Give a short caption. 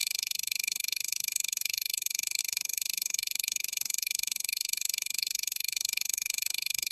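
Steady high-pitched hiss with faint steady whining tones, unchanging throughout.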